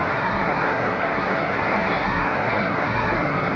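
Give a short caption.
Steady rumbling noise of a train running on the tracks.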